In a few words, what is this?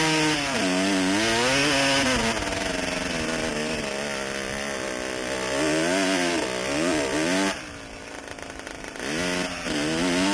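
motorcycle engine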